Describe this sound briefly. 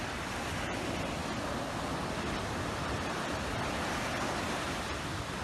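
Pacific Ocean surf washing onto the beach, with wind buffeting the microphone.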